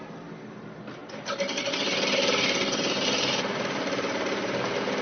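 Industrial single-needle sewing machine stitching a seam through soft fabric: it starts about a second in, runs steadily at speed, and eases slightly about halfway while still running at the end.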